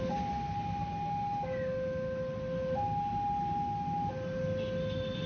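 Railway level-crossing warning alarm sounding a loud two-tone hi-lo signal, a high and a low tone alternating, each held a little over a second, warning that a train is approaching before the barriers come down. Motorcycle and car traffic runs underneath, and a higher steady tone joins in near the end.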